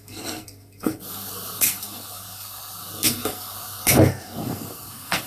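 A frying pan being handled and set on a gas hob: a few sharp clicks and knocks about a second apart, the loudest a metal clunk just after three and a half seconds in. A faint steady hiss runs underneath from about half a second in.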